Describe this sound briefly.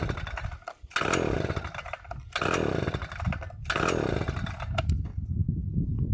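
Predator two-stroke engine on a post-hole auger being pull-started.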